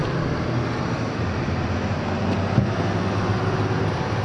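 Steady rumble of road traffic, with one short knock a little past two and a half seconds in.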